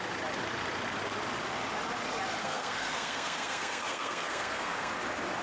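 Steady outdoor road-traffic noise, a constant hiss that swells slightly about three and a half seconds in.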